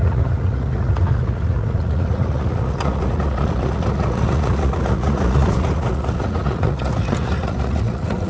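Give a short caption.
Fishing boat's outboard motor running steadily underway, a constant low engine note with a rushing hiss over it.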